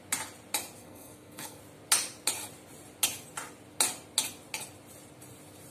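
Metal spoon scraping and clinking against a steel wok while stirring sesame seeds as they dry-roast without oil. There are a dozen or so quick, irregular strokes, which stop about four and a half seconds in.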